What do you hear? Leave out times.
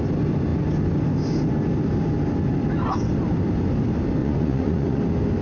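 Steady engine and airflow drone inside the cabin of an Airbus A319 airliner in flight.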